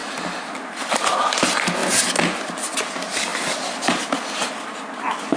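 Rustling and crinkling of a black plastic packaging bag as hands handle and crumple it, with scattered small clicks and taps.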